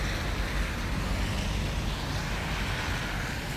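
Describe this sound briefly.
Street traffic: passing vehicles swell and fade several times over a steady low rumble.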